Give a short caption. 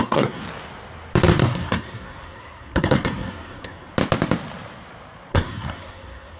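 Fireworks display.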